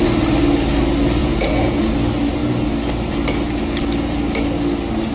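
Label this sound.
spoon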